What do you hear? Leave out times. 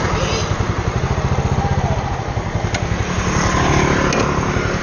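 A Yamaha motorbike being ridden along a road, its engine running under a heavy rumble of wind on the microphone.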